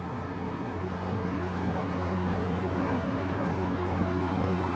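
Lake freighter Maumee passing close: a steady low engine drone under a rushing noise of hull wash, slowly growing louder as the stern nears.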